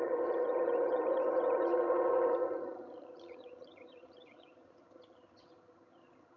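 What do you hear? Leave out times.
Air horn of an approaching CSX freight locomotive sounding the grade-crossing signal: two long blasts, a short one.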